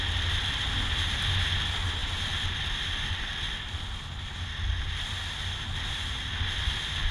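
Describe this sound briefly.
Wind rushing over a bike-mounted camera's microphone as a BMW R1200GS Adventure rides along a dirt track, with the motorcycle's boxer-twin engine and tyres running underneath in a steady rumble.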